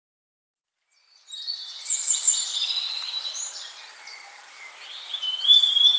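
Birds calling, many overlapping high chirps and whistles over a faint hiss, starting suddenly about a second in after silence.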